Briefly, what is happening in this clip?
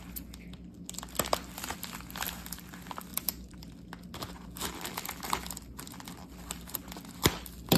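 Padded plastic mailer crinkling and crackling as hands handle it and tear it open.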